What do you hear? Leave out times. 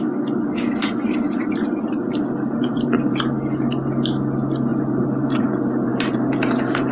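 A person chewing and biting into a chicken kebab sandwich in a baguette: scattered soft clicks and crackles of mouth noise and bread, over a steady low hum.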